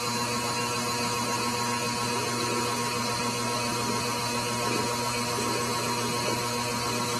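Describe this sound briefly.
Steady electrical hum with a faint whir, unchanging throughout.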